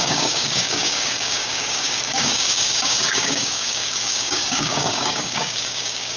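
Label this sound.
frying pan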